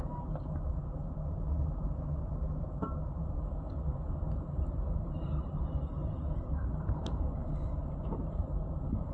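Freight train of tank cars rolling past: a steady low rumble of steel wheels on rail, with a few faint clicks and a short squeak about three seconds in.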